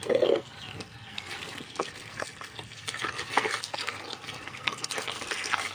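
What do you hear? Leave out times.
Hands washing vegetables and leafy greens in a plastic basin of water: irregular sloshing and splashing.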